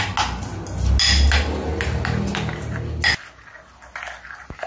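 Metal spoon beating eggs with chopped onion in a glass bowl: quick, repeated clinks of the spoon against the glass over a wet churning sound, stopping a little over three seconds in.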